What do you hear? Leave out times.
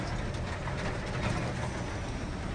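Heavy truck engine running steadily under load, heard from inside the cab while it drives over a rough dirt track, with knocks and rattles of the cab and a faint high whine that slowly falls in pitch.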